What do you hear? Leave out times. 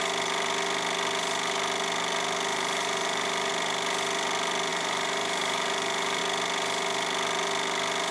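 Film projector running steadily: motor hum with a fast, even mechanical chatter from the film-advance mechanism.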